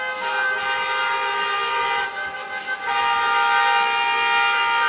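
Several car horns honking together in long held blasts, their pitches overlapping, easing off briefly about two seconds in and coming back fully about a second later.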